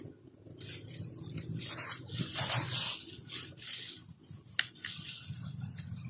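Leafy rustling and rubbing as a hand pushes through and handles vegetable fern (pako) fronds, in irregular bursts with one sharp click about four and a half seconds in.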